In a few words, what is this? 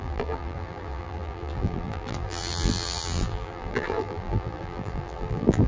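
power tool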